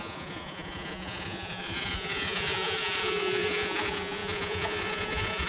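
Walkera F210 FPV racing quadcopter's motors and propellers buzzing as it flies past, the pitch shifting with the throttle. It is loudest about three seconds in, then fades a little.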